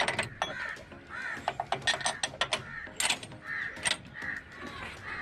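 Crows cawing several times, over a run of sharp clicks and clanks from the signal cabin's lever frame as the pointsman works the levers with the key.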